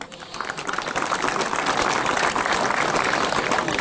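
Crowd applauding, with many hands clapping at once. The applause builds over the first second and then holds steady.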